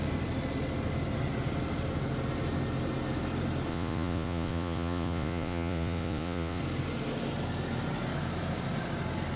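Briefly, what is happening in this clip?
John Deere tractor's diesel engine running steadily, heard close from the driver's seat, together with the drone of the Punni multi-crop thresher it is pulling and driving.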